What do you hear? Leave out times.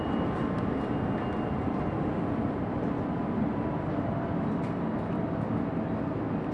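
Running noise heard inside a JR 285-series Sunrise Express sleeper train at speed: a steady rumble of wheels on rails.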